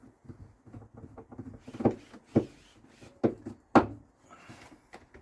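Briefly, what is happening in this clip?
Clicks and knocks from a concealed cabinet hinge on a wooden wardrobe door being adjusted by hand.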